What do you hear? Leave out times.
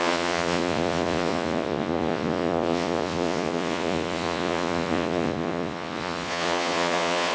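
Small lake waves breaking and washing up a sandy beach: a continuous wash of surf that swells and eases as each wave rolls in.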